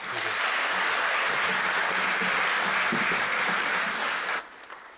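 Audience applauding, starting at once and stopping about four and a half seconds in.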